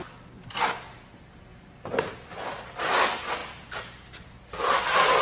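A few faint swishing strokes of a hand trowel spreading and smoothing wet stucco finish across a wall, spaced about a second apart.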